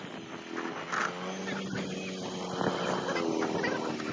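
Honda scooter's small single-cylinder engine running as it is ridden. It gives a steady hum whose pitch rises a little about three seconds in.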